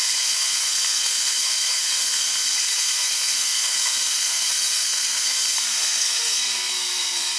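Cordless drill running steadily as it spins a model Stuart beam engine and its centrifugal governor over by the crankshaft, a steady whine with a hiss. A lower tone drops slightly about six and a half seconds in, and the drill stops suddenly near the end.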